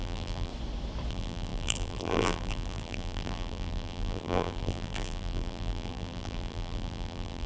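A person chewing a mouthful of crispy air-fried steak fry, with a few soft crunches.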